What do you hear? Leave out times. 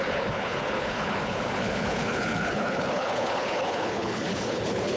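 Long freight train of pressurised tank wagons passing close by, its wheels clattering over the rail joints.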